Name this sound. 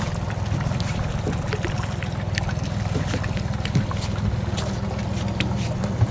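boat gear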